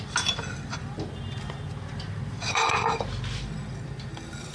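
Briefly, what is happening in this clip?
Sparse light clicks and knocks of a plate against a plastic mixing bowl as chopped ingredients are tipped in.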